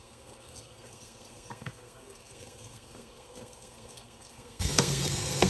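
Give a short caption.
Tap water running steadily into a stainless-steel sink while greens are rinsed by hand in a plastic colander, with a few light knocks.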